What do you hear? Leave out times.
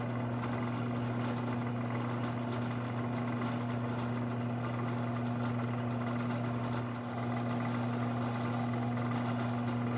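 Bridgeport milling machine spindle running steadily at about 1,000 RPM with a steady motor hum.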